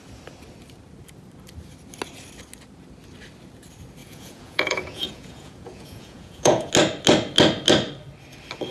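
Wooden dowel being tapped down into a square wooden block with a piece of scrap wood used as a mallet: a couple of knocks about four and a half seconds in, then a run of sharp wooden knocks under a second apart, and a quicker cluster near the end.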